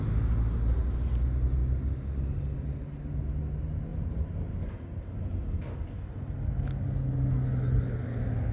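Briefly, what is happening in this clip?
A car's engine running as it drives, with a low hum that rises and falls in pitch a few times over road noise.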